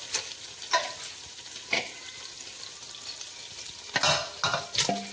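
Marinated chicken being scraped from a steel bowl into a pot of frying masala, with the masala sizzling throughout. There are metal clinks about once a second, then a quick run of louder knocks of the bowl against the pot about four seconds in, the last one ringing briefly.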